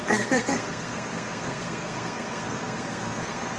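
A brief vocal sound from the woman about half a second in, then steady background hiss with a faint steady hum, the room and microphone noise of a webcam stream.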